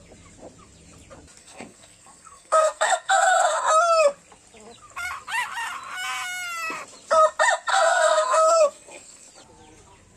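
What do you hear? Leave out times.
Roosters crowing one after another.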